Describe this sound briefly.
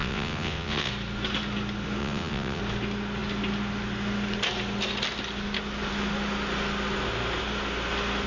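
An engine running steadily with a low, even hum, with scattered crunches and snaps on top.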